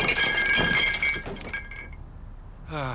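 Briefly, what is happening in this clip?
Crash of ceramic teapot and teacups onto a table.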